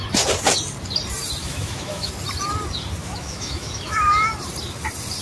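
Domestic cat meowing: a faint short call about two and a half seconds in, then a louder wavering meow a little later. Two sharp knocks come about half a second in, over a steady low rumble.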